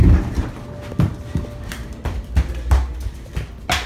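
Footfalls and thumps of people running through a house: one heavy thud just after the start, then irregular lighter knocks.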